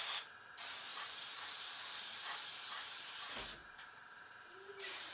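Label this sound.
airbrush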